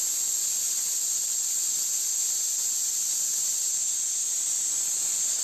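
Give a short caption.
Stovetop pressure cooker venting steam at its weighted whistle valve.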